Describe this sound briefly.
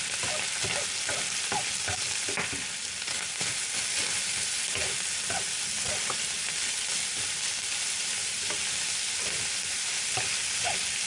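Sliced pork and vegetables sizzling in a frying pan as they are stir-fried with chopsticks.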